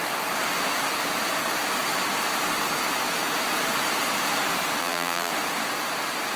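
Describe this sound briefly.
Heavy rain falling, a loud, steady hiss.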